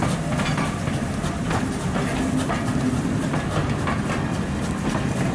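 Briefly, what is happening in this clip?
Railway carriages running past.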